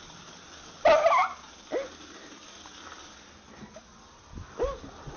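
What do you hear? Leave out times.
An animal's short calls with bending pitch, four of them.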